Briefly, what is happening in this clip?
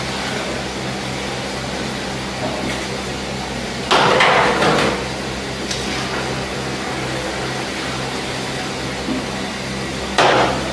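A metal ladle clanking against a large steel cooking pot and tray as boiled meat is lifted out.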